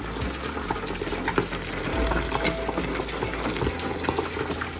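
Small sprat fish deep-frying in a wire basket of a deep fryer: the hot oil bubbles and crackles steadily with many small sharp pops.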